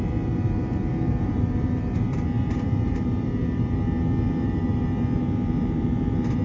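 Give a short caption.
Jet airliner cabin noise during the climb: the engines and rushing air run steadily, heard from inside the cabin by the wing.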